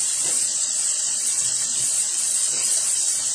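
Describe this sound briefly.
Sliced sausage and onions sizzling steadily in a frying pan.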